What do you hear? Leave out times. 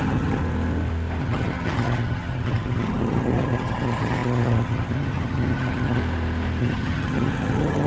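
Small boat's outboard motor running steadily while the boat is underway: an even, constant drone.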